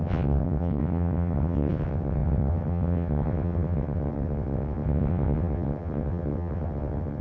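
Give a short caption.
Steady low rumble of jet aircraft noise, with a few faint clicks scattered through it.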